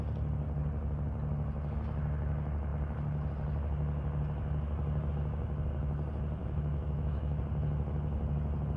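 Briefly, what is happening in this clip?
Steady low engine drone with a deep, even hum, typical of a river cargo ship's diesel engine.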